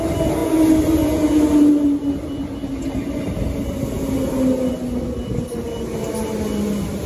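Transperth A-series electric train passing close by as it runs into the station: its motor whine is made of several tones that slide slowly and steadily down in pitch as the train slows, over the rumble of wheels on rail.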